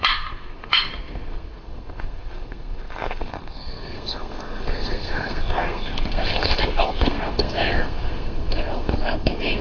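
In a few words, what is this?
wild turkey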